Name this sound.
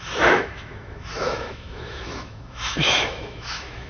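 breathing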